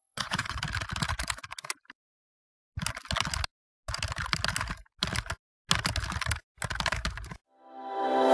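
Computer keyboard typing in six quick bursts of clicks with short silent pauses between them. Near the end, a rising swell leads into a marimba tune.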